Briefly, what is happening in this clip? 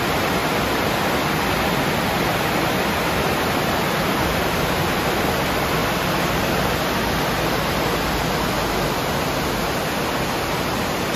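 Rushing water of a small waterfall and creek rapids pouring over rock ledges, a steady even rush.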